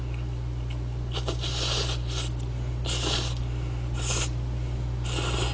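A person slurping Buldak spicy chicken instant noodles off chopsticks: about five short, hissy slurps, the first at the start and the rest roughly a second apart from about a second in, over a steady low electrical hum.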